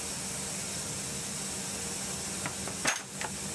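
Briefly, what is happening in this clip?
Steady machinery hum and hiss in a C-17's cargo bay.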